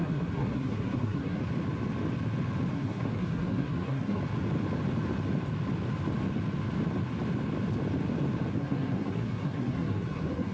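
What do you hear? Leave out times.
Steady drone of road and wind noise from a vehicle pacing a moving train, mixed with the Southern Pacific diesel locomotive running alongside. A few faint, steady high whining tones sit above the low noise.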